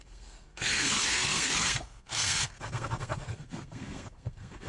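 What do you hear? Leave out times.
Cordless drill spinning a soft brush attachment, scrubbing foamy cleaner into a textured floor mat. The drill runs in four bursts with short stops, with a faint steady motor whine. After the last burst come fainter, irregular rubbing sounds of the mat being wiped by hand with a cloth.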